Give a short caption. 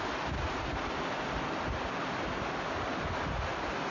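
Wind blowing over the microphone: a steady rushing noise with irregular low gusts.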